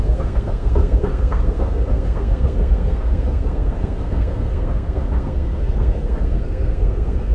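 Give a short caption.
Escalator running: a steady low rumble from the moving steps and drive machinery, heard from on board while riding down it, starting abruptly as the steps are boarded.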